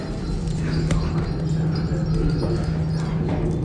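A person's cough right at the start. Then dogs moving about on a hard tiled floor: scattered claw clicks over a steady low hum.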